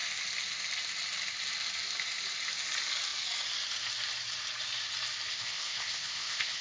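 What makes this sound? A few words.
sizzling skillet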